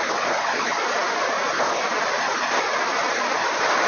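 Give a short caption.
Kadıoğlu Nutmec 180E green-walnut peeling machine running with a load of walnuts, a steady, unbroken rushing noise of nuts and water tumbling inside it as their green husks are stripped off.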